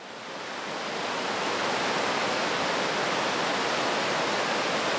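Steady rushing wash of ocean surf noise, fading in over about the first second and a half, then holding even without distinct wave surges.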